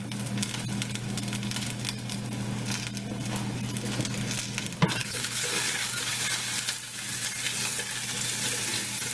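Whole peeled potatoes sizzling and crackling in hot olive oil in a small stainless-steel saucepan, browning as the first stage of fondant potatoes. About halfway through there is a sharp click, and the sizzle gets louder as the pan is lifted and shaken to toss the potatoes.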